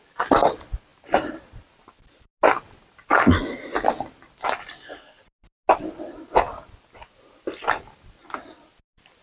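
Footsteps crunching on dry fallen leaves on a woodland trail: faint, irregular steps about once a second, one a little louder just before the middle.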